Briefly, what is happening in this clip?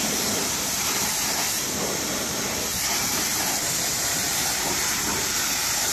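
High-pressure water jet from a self-service car wash spray lance, a steady hiss as it sprays the car's bodywork and the wet floor.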